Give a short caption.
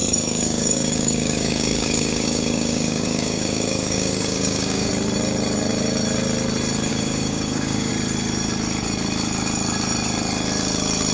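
A construction-site engine running steadily and loudly.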